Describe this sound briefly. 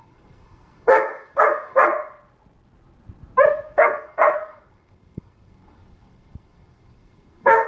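Young German Shepherd, 8½ months old, howling.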